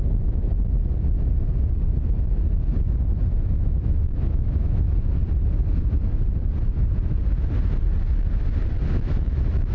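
Storm wind blasting the microphone as a steady, heavy low rumble, with big surf breaking on the shore underneath it.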